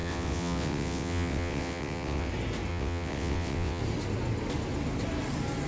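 Steady rumble of road traffic passing close by, with light crinkling of plastic bags being handled.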